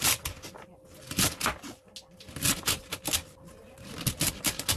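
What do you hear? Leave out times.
Kitchen knife chopping a bundle of garlic scapes into 4 cm lengths on a wooden cutting board: an uneven run of sharp chops, each cut ending in a knock on the board.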